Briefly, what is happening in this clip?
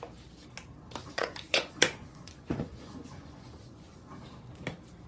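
Scattered light clicks and knocks of small toiletry bottles and caps being handled.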